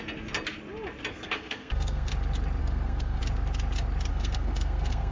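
A tow tractor's engine idling close by: a steady low drone with even pulsing that starts abruptly about two seconds in. Over it comes a run of sharp clicks as a ratchet strap is cranked tight. Before the engine comes in, there are light clicks of hand tools working on the engine.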